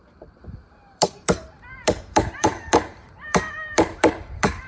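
Hammer blows on homemade steel log dogs, driving them into the log to hold it fast for milling: about ten sharp strikes in quick bursts, starting about a second in.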